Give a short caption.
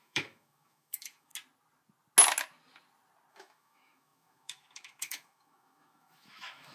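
Metallic clicks and clinks of 7.62x25mm Tokarev brass cases being handled and sized on a single-stage reloading press.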